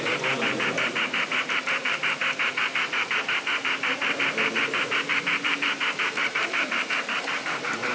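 Model steam locomotive's sound unit chuffing steadily and quickly, about seven chuffs a second, as the engine runs along the track.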